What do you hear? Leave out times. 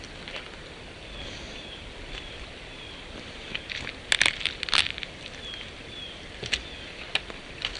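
Footsteps crunching on twigs and dry forest litter in several bursts, over a steady rush of a small stream.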